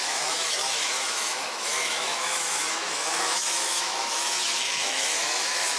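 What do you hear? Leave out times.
Several 1/5-scale petrol RC buggies racing, their small two-stroke engines buzzing and revving over one another. Their pitches rise and fall constantly as the cars accelerate and brake.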